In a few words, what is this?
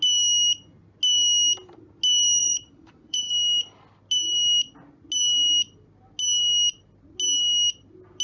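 buzzer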